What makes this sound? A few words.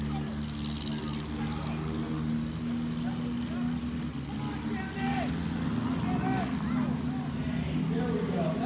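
car engine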